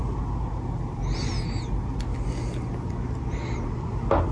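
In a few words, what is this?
room tone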